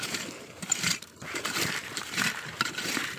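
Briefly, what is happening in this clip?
Dead leaves and gravelly soil rustling and scraping in many irregular short crackles as leaf litter is swept aside by hand, clearing the ground to look for hed phao (earthstar) mushrooms underneath.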